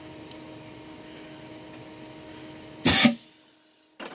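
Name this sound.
pop-up prop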